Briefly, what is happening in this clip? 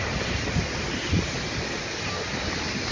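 Wind buffeting the microphone: a steady rush with irregular low thumps, over the faint rumble of the Puffing Billy train's carriages rolling away across a timber trestle bridge.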